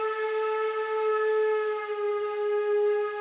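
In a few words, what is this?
steam whistle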